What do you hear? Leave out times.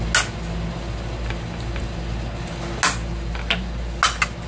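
Scattered light clicks and taps of a metal spoon against a woven tray and sauced tofu cubes as the food is pushed into place.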